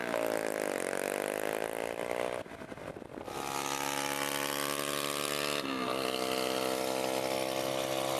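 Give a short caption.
Small high-revving motorcycle engine, a Honda CBR125 single, running hard. Its pitch repeatedly rises and falls with revs and gear changes, over a steady hiss.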